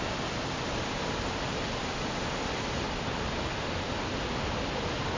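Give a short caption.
Waterfall pouring steadily into its pool, heard close as a loud, even rush of falling water.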